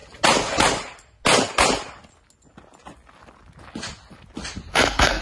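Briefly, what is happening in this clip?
Handgun fired in three quick double taps, six shots in all.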